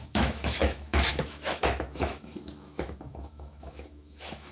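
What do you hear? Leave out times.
Loose Nike Shox sneakers knocking, scuffing and slapping against a laminate floor as the feet slip in and out of them and dangle them.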